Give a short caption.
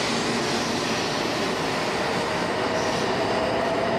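E2 series Shinkansen, coupled with an E3 series set, pulling out and gathering speed past the platform with a continuous electric train running noise.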